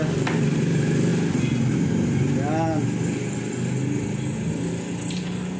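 A steady low mechanical drone, loud and unchanging, with one short spoken word in the middle.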